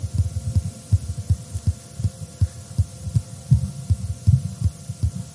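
Rapid, uneven low thumps, about five a second, over a faint steady hum.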